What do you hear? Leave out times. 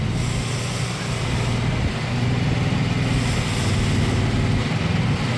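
The engine of a Chinese-made mini excavator running steadily as the machine is driven forward on its tracks.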